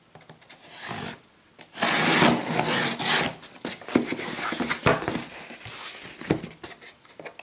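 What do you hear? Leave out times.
A small blade slicing and scraping along the packing tape of a cardboard shipping box, with cardboard rubbing and knocking as the box is turned and its flaps opened.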